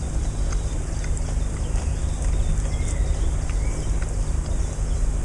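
Steady low outdoor rumble, with a few faint ticks and two brief chirps near the middle.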